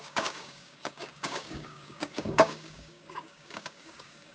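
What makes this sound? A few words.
rolling pin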